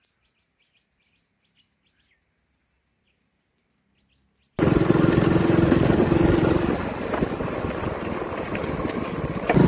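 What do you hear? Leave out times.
Motorcycle engine running on the move.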